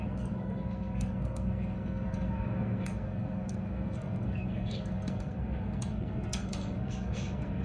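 Budgerigars chirping softly, with short, scattered squeaks and clicks over a steady low hum.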